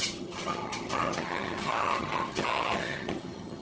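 Pet dog making three short breathy sounds, about a second apart, through the middle.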